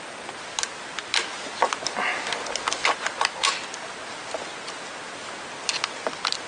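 CZ 527 bolt-action carbine in .223 Remington being handled: a string of sharp, irregular metallic clicks from its action and fittings, the loudest about three and a half seconds in.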